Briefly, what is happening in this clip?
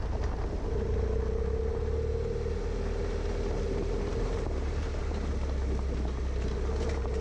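Off-road motorcycle engine running at steady low revs while riding down a loose gravel track, a wavering engine tone that drops out and returns, over a constant low rumble of wind buffeting the helmet camera.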